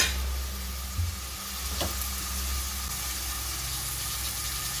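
Sliced onions frying in oil in an aluminium pot, a faint sizzling hiss over a steady low hum. Two clinks of the metal spoon at the very start and a light click about two seconds in.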